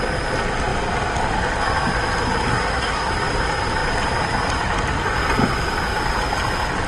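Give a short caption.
Steady underwater background noise heard through a submerged camera, a constant hiss and rumble with a faint high whine and a few scattered soft ticks.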